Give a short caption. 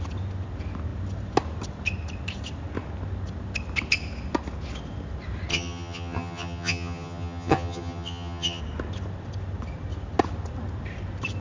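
Tennis rally on a hard court.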